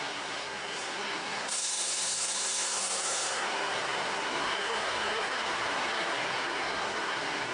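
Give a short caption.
Northern Class 158 diesel multiple unit pulling into the platform and standing with its diesel engines running.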